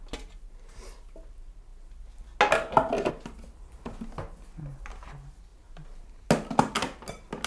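Plastic parts of a small electric food chopper being handled and fitted together: light clicks as vegetables go into the bowl, a clatter about two and a half seconds in as the clear lid is set on, and the loudest plastic knocks and clatter near the end as the motor unit is seated on top.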